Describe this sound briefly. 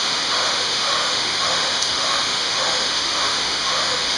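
SpeedStroke GYM kayak ergometer flywheel spinning under hard sprint paddling.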